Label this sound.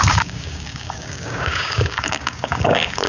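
pouring liquid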